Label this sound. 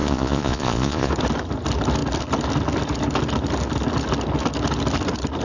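vehicle on gravel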